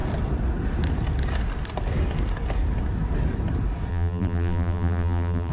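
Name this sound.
wind noise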